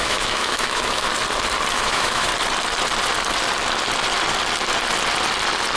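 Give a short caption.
Stir-fry vegetables and sauce sizzling steadily in a hot electric skillet.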